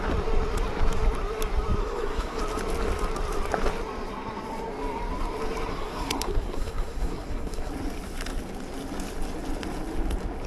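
Electric mountain bike's assist motor whining steadily under pedalling, with tyre rumble over a rough track and wind on the microphone; the whine dies away a little past halfway, and a few sharp clicks from the bike rattling come through.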